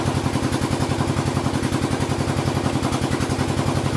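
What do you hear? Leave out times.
Motorcycle engine idling steadily with a rapid, even firing beat.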